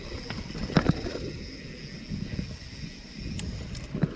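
Niner Jet carbon mountain bike rolling along a dirt singletrack: a steady rumble of tyres on the trail and wind on the microphone, with a few sharp knocks and rattles from the bike over bumps.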